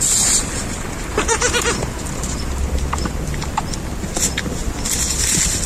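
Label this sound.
goat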